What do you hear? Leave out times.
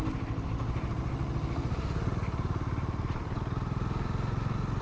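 Motorcycle engine running on the move, a steady, fast low pulsing of its firing strokes.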